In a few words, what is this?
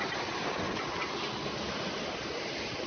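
boat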